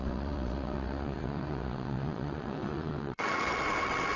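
Steady low outdoor rumble, then an abrupt cut about three and a half seconds in to a louder steady roar with a high steady tone held over it.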